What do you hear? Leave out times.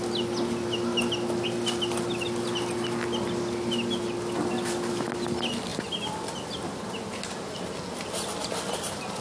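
A brood of ten-day-old American Dominique chicks peeping constantly in short, high notes, with occasional rustles in the wood shavings.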